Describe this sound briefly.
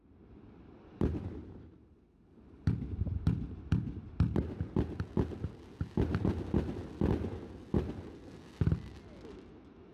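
Aerial fireworks display.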